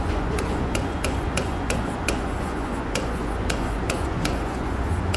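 Stylus writing on an interactive smart board's screen: light taps and rubs of the pen tip, irregular clicks about two or three a second, over a low steady hum.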